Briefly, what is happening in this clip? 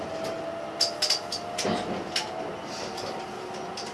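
Interior of a JR West 289 series electric limited express car as the train pulls away and gathers speed: the motors' whine rises slowly in pitch. Irregular sharp clacks of the wheels over rail joints and points run through it.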